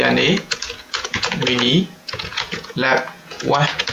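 Typing on a computer keyboard: short, quick runs of keystrokes as a command is keyed in.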